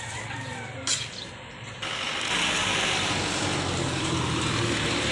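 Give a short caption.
A rooster crowing faintly.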